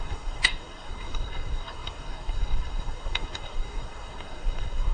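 Light, irregular metallic clicks and ticks, about a dozen, from an Allen key turning screws in the XSPC bay reservoir's acrylic and metal housing, the sharpest about half a second in, over low handling rumble.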